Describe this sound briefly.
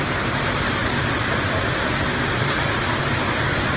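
Steady roar of factory machinery and ventilation on a hinge production line, an even noise with a low hum underneath.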